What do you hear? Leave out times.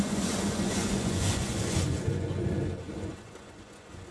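Rotating brushes of a Christ Sirius rollover car wash scrubbing over the car with spraying water, heard from inside the cabin.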